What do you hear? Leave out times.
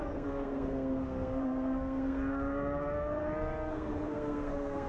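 2023 Kawasaki ZX-6R's 636 cc inline-four engine under way.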